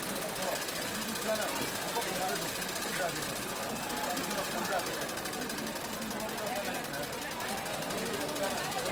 Unnamed Road, Ségou, Mali - outdoor sewing in Segou
outdoor sewing in Segou
11 December